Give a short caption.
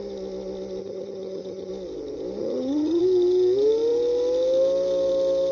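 OO gauge Class 37 model locomotive's small electric motor and gear train running with a steady whine.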